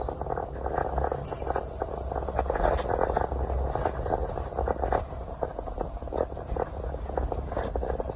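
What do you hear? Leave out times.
Car running along a city street, heard from inside the cabin.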